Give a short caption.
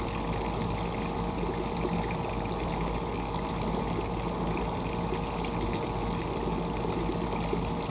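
A steady rushing noise with an even, constant hum under it, unchanging throughout.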